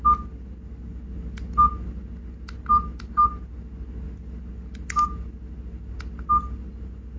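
KGTEL i9 feature phone's key tones: six short, identical beeps at uneven intervals as its keypad buttons are pressed, some with a faint click of the key.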